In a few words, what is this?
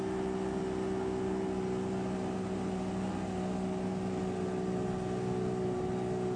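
motorboat engine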